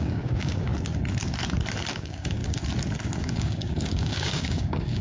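Plastic packaging crinkling and crackling in irregular bursts as hands unwrap a phone charger, over a steady low rumble.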